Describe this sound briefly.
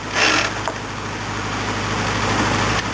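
Steel wire rope being pulled by hand through a Tirfor winch.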